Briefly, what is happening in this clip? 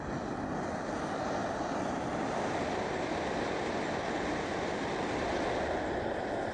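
Two clicks from a long-nosed utility lighter.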